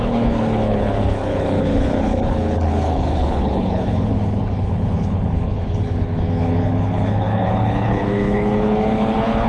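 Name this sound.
car engine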